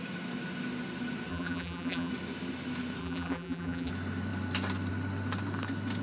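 Cabin noise inside a Boeing 737-800 during pushback: a steady mechanical hum, with a low drone that grows louder about halfway through and a few faint clicks.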